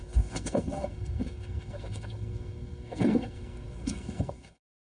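Books being pulled off a wooden library shelf and handled: scattered light knocks and rustles, with one sharper knock a bit over three seconds in. The sound cuts off to silence near the end.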